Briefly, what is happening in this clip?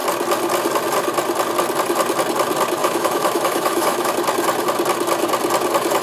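Electric domestic sewing machine running steadily, its needle making a rapid, even stitching rhythm as it edge-stitches a folded hem.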